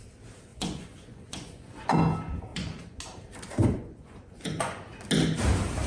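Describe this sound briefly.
Irregular soft knocks, taps and rustles from a fennec fox and a spotted cat scuffling and playing on blankets.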